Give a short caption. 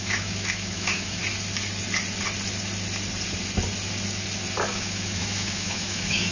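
Chopped tomato and green pepper sizzling in oil in a frying pan.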